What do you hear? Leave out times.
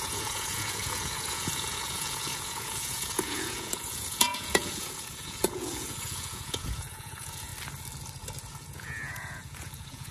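Peas and onions frying in ghee in a metal pot, sizzling steadily.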